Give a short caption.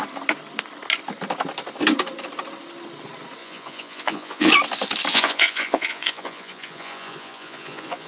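Scattered light clicks and taps.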